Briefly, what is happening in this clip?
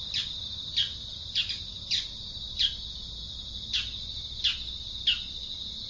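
Steady high-pitched insect drone, with a bird calling over it.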